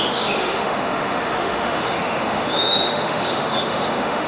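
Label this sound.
songbird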